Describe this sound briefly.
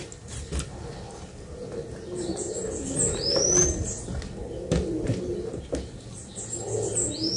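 Domestic pigeons cooing faintly in a low, steady warble.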